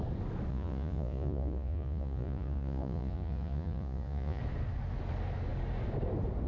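Wind rumbling on the microphone mixed with road noise from a moving car, steady and low.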